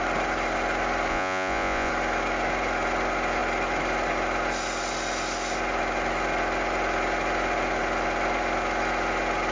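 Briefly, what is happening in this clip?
A Pullmax reciprocating metal-forming machine running, its ram hammering rapidly on a sheet-metal panel fed between its dies to shrink the metal.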